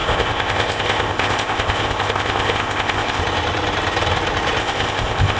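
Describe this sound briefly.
Metal lathe running steadily with a motor and gear whine.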